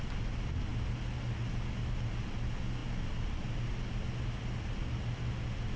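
Steady low hum with a hiss of room noise on the lecture microphone, unchanging throughout.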